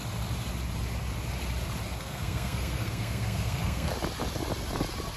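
Suzuki 200 outboard motor running steadily under way, with wind buffeting the microphone and water rushing past the stern. A few short knocks come in the second half.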